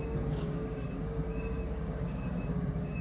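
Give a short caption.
Diesel engines of heavy snow-clearing machines running steadily, with reversing alarms beeping.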